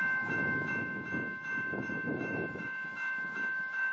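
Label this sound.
train horn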